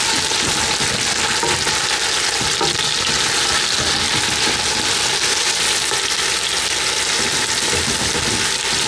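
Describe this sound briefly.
Sliced onions dropped into hot oil in a stainless steel pot and frying.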